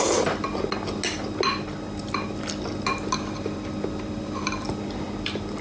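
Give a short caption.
Close-miked eating of noodle soup and fried tofu: chewing and biting, with many small clicks of a fork and spoon against a glass bowl.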